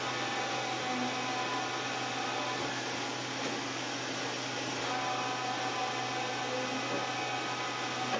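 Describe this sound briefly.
1995 Fadal 6030HT CNC vertical machining center running, its table traversing along the X axis: a steady whir and hiss under a low hum, with whining tones that shift pitch a few times as the axis moves change.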